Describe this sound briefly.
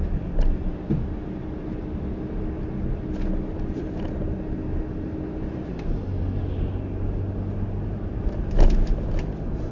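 In-cab engine and road noise from a Mercedes Sprinter-based camper van driving over bumpy city streets: a steady low drone, with thumps as the wheels hit bumps.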